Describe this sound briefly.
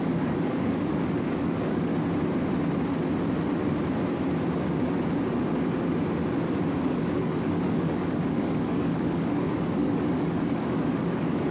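Steady cabin noise of a jet airliner in flight: an even, low rush of engine and airflow noise that does not change.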